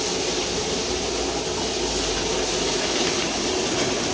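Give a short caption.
Stir-frying in a wok over a high gas flame: a steady sizzle of food in hot oil, with the metal ladle clanking and scraping against the wok now and then.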